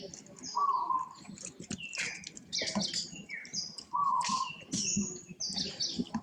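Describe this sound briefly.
Birds chirping.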